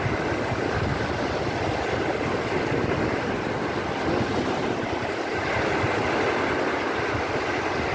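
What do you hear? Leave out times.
Sea surf breaking and water washing around a person's legs as they wade through shallow waves, with wind buffeting the microphone.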